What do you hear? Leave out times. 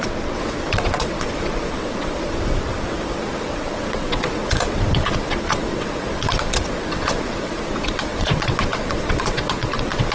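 Computer keyboard typing: irregular runs of quick keystrokes with short pauses between them.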